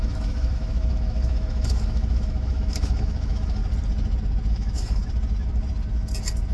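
Steady low mechanical hum, like an engine running, with a few short clicks and scrapes of a knife and fork against a plate.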